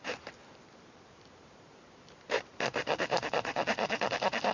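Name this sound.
hand saw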